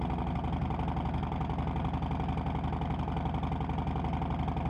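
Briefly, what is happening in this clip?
2020 Harley-Davidson Street Bob's Milwaukee-Eight 107 V-twin breathing through a freshly installed Bassani Road Rage 2-into-1 exhaust.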